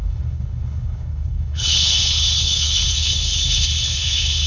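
A woman breathing out on a long, steady 'shh' that starts abruptly about one and a half seconds in, after a silent held breath. This is a singer's breath-management exercise: an even, controlled exhale held over eight counts. A low steady hum sits underneath throughout.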